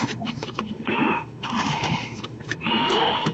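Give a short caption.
Baseball trading cards being slid and flicked through by hand: faint, short scraping rustles with small sharp clicks between them.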